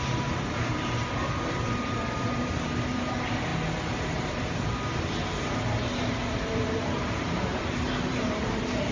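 Steady background noise of a factory workroom: a low hum with a few faint steady tones and indistinct distant voices.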